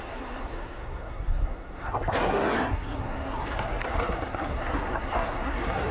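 Seawater sloshing in a lead between sea-ice floes, with one loud half-second rush of noise about two and a half seconds in.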